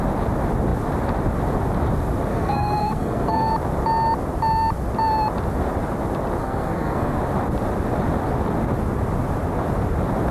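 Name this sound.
variometer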